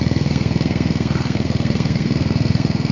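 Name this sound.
lawn mower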